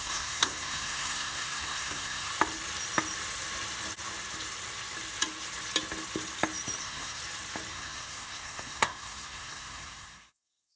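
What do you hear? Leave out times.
Chopped tomatoes and green chilies sizzling in hot oil with fried onions in an aluminium pressure cooker.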